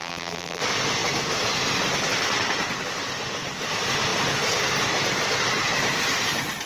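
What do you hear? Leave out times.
Passenger train of ICF coaches passing close by at speed.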